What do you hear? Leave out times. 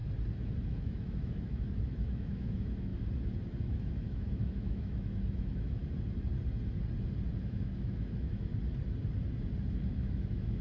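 Steady low rumble of jet engines and airflow heard inside the cabin of an Airbus A380 climbing out at low altitude.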